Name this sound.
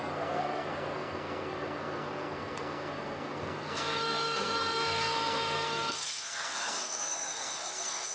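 drill, plasma cutter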